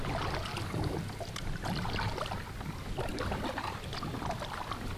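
Kayak paddle strokes dipping and pulling through calm creek water, with uneven splashing and dripping.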